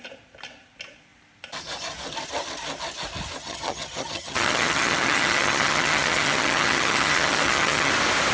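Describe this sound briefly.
Bamboo poles being cut with a hand saw, in irregular rasping strokes.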